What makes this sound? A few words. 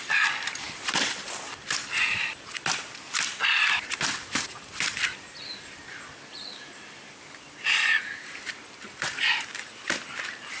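coconut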